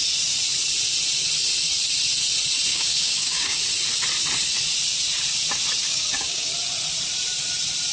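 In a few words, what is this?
cicadas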